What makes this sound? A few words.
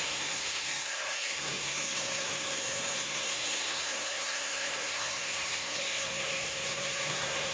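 wet/dry vacuum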